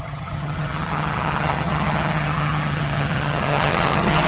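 Six-wheel dump truck's diesel engine pulling away, getting louder about half a second in and then running steadily as the truck moves off with its tipper bed raised.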